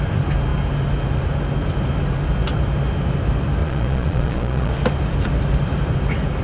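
Steady cabin rumble inside an Airbus A380 moving along the runway: engine and airflow noise with a constant low hum, and a few faint ticks of cabin fittings.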